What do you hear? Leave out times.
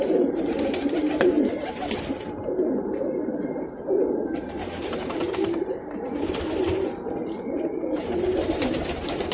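A flock of white domestic pigeons cooing continuously, many overlapping coos at once.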